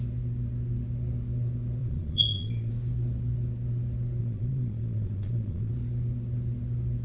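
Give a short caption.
Steady low hum of room noise.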